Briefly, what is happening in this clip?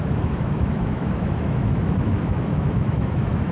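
Wind blowing across the phone's microphone: a steady low rumble.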